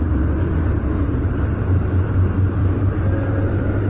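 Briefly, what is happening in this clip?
MTR Tsuen Wan line M-train electric multiple unit heard from inside its motor car as it pulls out of a station: the low running rumble of the motors and wheels grows steadily louder as the train picks up speed. A few short clicks sound along the way.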